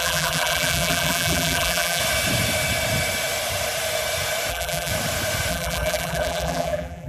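Hand-held hair dryer running steadily on high, blowing onto a car window to soften the tint film's glue, with a gusty low rumble of the airflow. It is switched off near the end.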